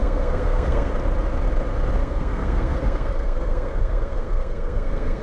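BMW F750GS parallel-twin engine running at road speed under heavy wind rush on the microphone. The bike is slowing and changing down from sixth to fourth without the clutch, using the gear shift assist.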